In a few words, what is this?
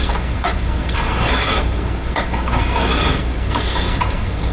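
sharpening stone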